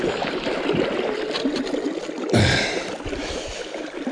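Shallow river water flowing and rippling over rocks, with a brief louder burst of noise about two and a half seconds in.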